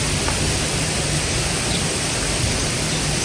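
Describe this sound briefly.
Steady rushing of a mountain stream, with a few faint high chirps scattered through it.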